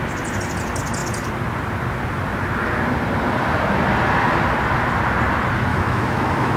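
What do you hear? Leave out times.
Outdoor neighbourhood ambience: a steady low hum of traffic with two slow swells as vehicles pass.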